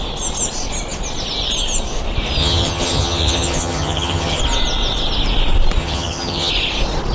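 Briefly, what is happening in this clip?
A busy chorus of small songbirds chirping and trilling over a low steady rumble.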